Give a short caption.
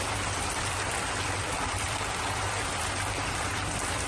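Light rain falling on a wet concrete courtyard: a steady, even hiss with faint scattered drips.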